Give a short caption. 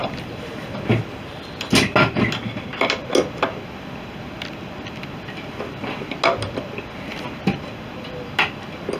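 Irregular metallic clicks and clinks of spanners working on a motorcycle front wheel hub nut.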